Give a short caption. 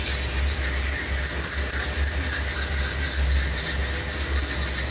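Manual toothbrush scrubbing teeth: faint, rapid scratchy strokes of the bristles against the teeth.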